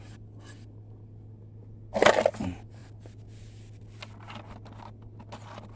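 Handling noise from the camera moving against cloth: faint rustling and light ticks, with one louder rustle about two seconds in.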